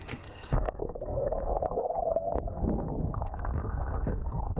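Water gurgling and sloshing around an action camera's microphone, muffled and rumbling, with scattered short knocks.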